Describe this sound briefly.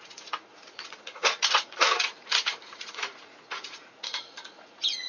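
Metal clicks, knocks and rattles of a steel pallet jack being shifted and set up in a hydraulic shop press.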